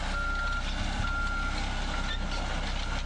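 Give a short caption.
Caterpillar D6 bulldozer's backup alarm beeping.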